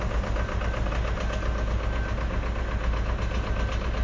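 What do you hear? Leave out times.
Old diesel truck engine running loudly at a steady, unchanging speed.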